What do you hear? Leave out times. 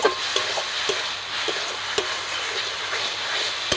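Onion and garlic paste sizzling in hot oil in a metal kadai. A metal spatula stirs it, scraping and clicking against the pan now and then.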